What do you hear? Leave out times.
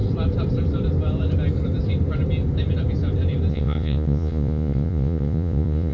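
Steady drone of an Airbus A319's cabin in flight, the engine and airflow noise heard from a window seat over the wing, with indistinct voices talking throughout.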